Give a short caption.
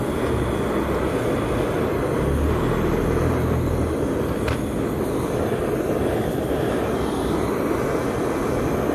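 Handheld butane torch flame burning with a steady rushing hiss as it scorches pine wood slices.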